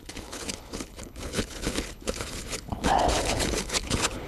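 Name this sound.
crinkling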